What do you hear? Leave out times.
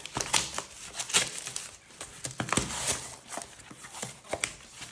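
A cardboard parcel wrapped in packing tape and plastic film being cut open with a folding knife and torn apart by hand: a run of irregular rips, scrapes and crinkles, ending with paper rustling.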